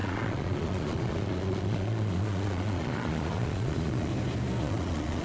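Dirt modified race cars' V8 engines running at racing speed around the track: a loud, steady engine drone.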